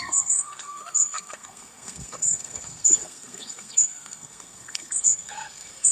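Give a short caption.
Birds at a backyard feeding area: wings flapping in loud bursts several times, over frequent short high chirps and a few downward-sliding whistled calls.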